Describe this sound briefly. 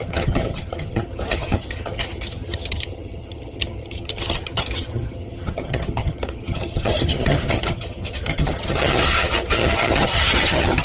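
Cardboard figure box being handled and opened by hand: scattered scrapes, taps and clicks.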